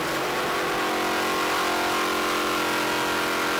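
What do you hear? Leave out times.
Stock car's V8 engine running flat out at speed, heard from inside the cockpit over road and wind noise.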